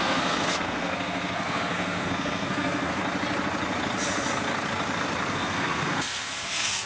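A heavy engine running steadily. About six seconds in, it cuts to a hissing noise with a few sharp clicks.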